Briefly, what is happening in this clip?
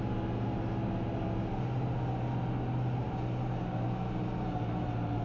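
YTO NLX 1054 tractor's diesel engine running steadily under load while pulling discs across a field, with a constant mechanical rattle.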